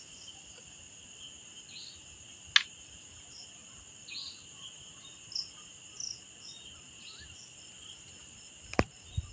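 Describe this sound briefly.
Crickets trilling steadily at night, two high-pitched steady tones over faint scattered clicks and rustles.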